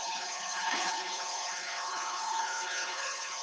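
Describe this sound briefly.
Small brushed electric motor spinning the air propeller of an RC air boat, a steady buzzing whine.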